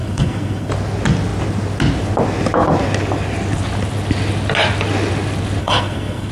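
Light, irregular taps and knocks of hands and utensils at a kitchen counter while pastry is assembled, about eight or ten in all, the loudest about two and a half seconds in and near the end. A faint low steady hum underlies them.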